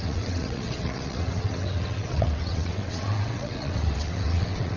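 Low, uneven outdoor rumble that swells and fades every second or so, with a few faint clicks.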